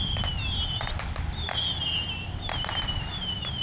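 Firecrackers popping at irregular intervals, about a dozen sharp pops, mixed with short high whistles that fall in pitch, over a low rumble.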